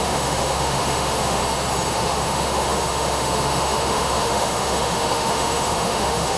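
Cessna 208B Grand Caravan's PT6A turboprop engine running at low taxi power, heard from inside the cockpit: a steady low drone with a thin, high turbine whine above it.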